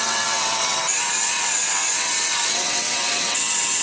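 Angle grinder with a soft paint-stripping pad running against the steel edge of a tractor bucket, taking the paint off down to bare metal. Its motor whine is steady, shifting and wavering in pitch about a second in and again near the end as the pad bears on the metal.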